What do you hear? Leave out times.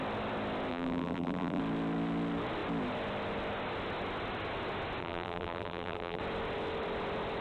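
Harley-Davidson V-Rod's liquid-cooled V-twin running at highway speed.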